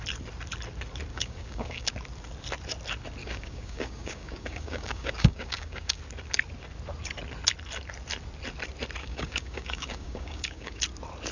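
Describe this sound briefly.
Close-miked chewing with many small wet clicks and smacks from a person eating grilled chicken and shredded green papaya salad by hand, over a steady low rumble.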